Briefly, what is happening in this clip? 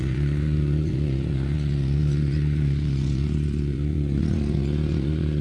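A steady low motor hum, running evenly without change.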